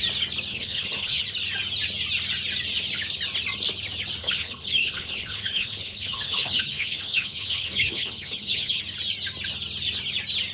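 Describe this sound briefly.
A flock of young chickens cheeping continuously: a dense chorus of many overlapping high peeps.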